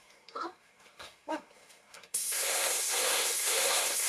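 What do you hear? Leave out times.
Wagner Control Pro 250M airless paint sprayer running while spraying paint, a loud hiss with a rapid, even pulse.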